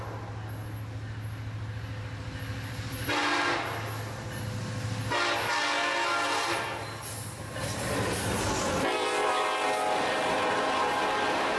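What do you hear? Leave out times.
A BNSF SD70ACe diesel locomotive's air horn sounds several long blasts with short breaks as the coal train closes on the road crossing.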